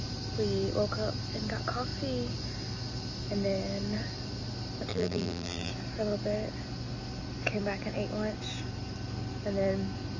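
Steady high-pitched insect chorus of crickets or katydids chirring, with faint low voices coming and going underneath.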